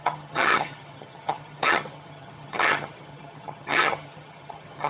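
Hand flat file rasping across a hard black pipe stem in five even strokes, about one a second, flattening the bite area to remove tooth chatter.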